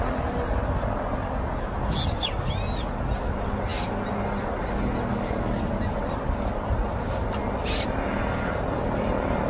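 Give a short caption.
Short SC.7 Skyvan's twin turboprop engines running as it flies in low on approach, a steady drone.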